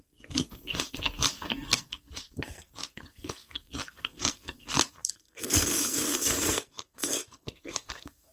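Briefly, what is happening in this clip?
Close-miked wet chewing and crunching of spicy black bean instant noodles with kimchi, mouthful after mouthful in an irregular run of crackles.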